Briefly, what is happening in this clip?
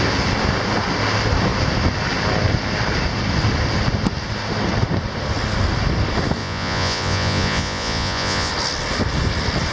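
Twin-engine turboprop airliner at takeoff power on its takeoff roll.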